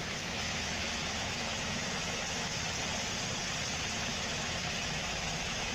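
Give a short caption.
UH-60 Black Hawk helicopter running on the ground with its turbines and rotor turning.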